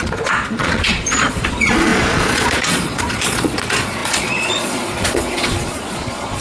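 Clicks and knocks of a house door being opened by its lever handle and deadbolt, then a mesh screen door opening, with a few short high squeaks among the clatter.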